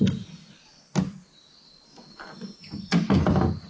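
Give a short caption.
Hollow knocks and thunks of a canoe hull bumping against floating logs.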